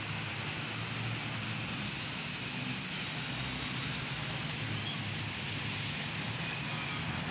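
Heavy rain falling steadily, a dense even hiss of rain on wet pavement, with a low steady rumble underneath.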